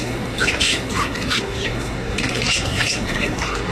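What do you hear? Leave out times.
Several budgerigars chirping: short, high chirps and chatter coming in clusters, some with quick rises and falls in pitch.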